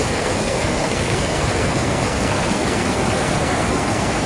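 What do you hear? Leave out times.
Waterfall and rapids: water pouring over rock ledges and rushing through a rocky stream, a steady, even rush.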